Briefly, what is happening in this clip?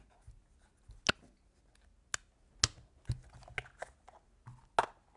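Scattered sharp clicks and knocks, about half a dozen, with light rustling between them, as the parts of a Dye DSR paintball marker are handled and fitted together by hand.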